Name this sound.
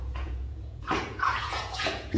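bath water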